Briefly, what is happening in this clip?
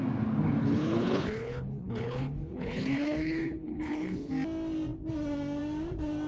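Drift cars' engines revving up and down as they slide through tandem runs, with tyre skid noise. The sound changes abruptly a few times as short clips are cut together.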